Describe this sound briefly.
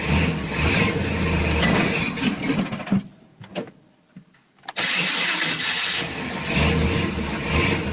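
1986 Chevy K5 Blazer's 350 V8 being started again and again: each try opens with a harsh burst from the starter, which is meshing with a damaged flywheel.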